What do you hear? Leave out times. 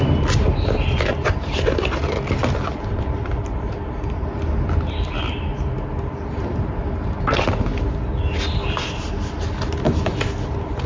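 Glossy pages of a K-pop album photobook being turned and handled: soft paper rustles and small clicks.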